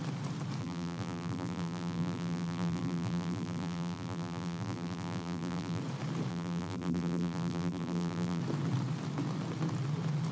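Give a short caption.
Thunderstorm at night: steady rain hissing with thunder rumbling low underneath.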